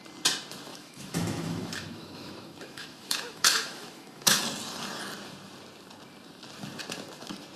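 A cigarette being lit: a few sharp clicks and scrapes, the loudest about four and a half seconds in, followed by a short hiss.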